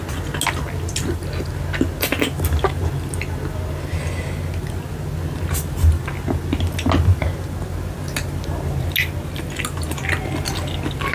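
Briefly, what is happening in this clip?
Babylon sea snail shells clicking and clinking against a glass dish and against each other as they are handled in thick chili sauce, with wet sucking and smacking as the meat is sucked from the shells.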